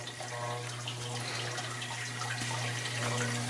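Low, steady hum of a motorized rotating drying wheel turning bars of freshly painted jig heads.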